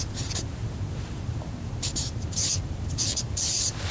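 Marker pen drawing on flip-chart paper: faint, scratchy strokes, a few short ones at first, then a run of quick strokes from about two seconds in, the longest near the end as a line and circle are drawn.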